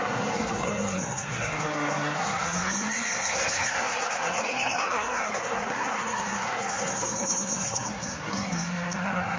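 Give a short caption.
Holden Commodore sedan doing a burnout: the engine is held at high revs.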